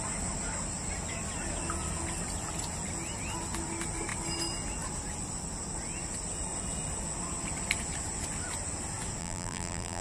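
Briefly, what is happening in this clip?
Steady, high-pitched drone of insects over open-air ambience.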